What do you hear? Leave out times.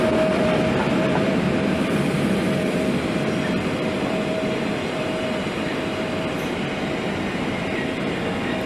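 Car-carrier freight wagons rolling over the rails on their way into the station, a steady rolling rumble that slowly fades as the train slows.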